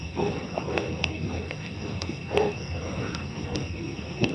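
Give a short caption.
Crickets chirring in a steady, continuous high chorus. It is faint, with soft irregular rustles underneath and a few sharp clicks.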